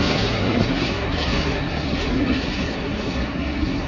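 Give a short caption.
Freight train's flat wagons rolling past.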